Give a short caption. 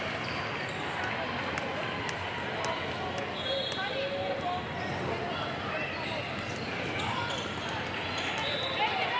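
Basketball bouncing on a hardwood court, with players' shoes squeaking at times, over steady crowd and bench chatter in a large hall.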